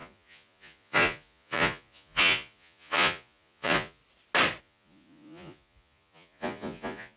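Hammer driving nails into a wooden crosspiece: six sharp strikes about two-thirds of a second apart, followed near the end by a few lighter knocks.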